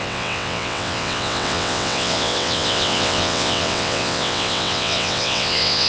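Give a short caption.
Small birds singing.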